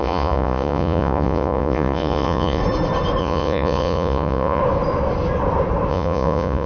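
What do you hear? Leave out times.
Delhi Metro train running, heard from inside the carriage: a steady rumble of wheels on the rails under a steady hum.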